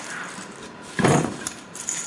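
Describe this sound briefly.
Hand-held pepper mill grinding black pepper over a raw chicken.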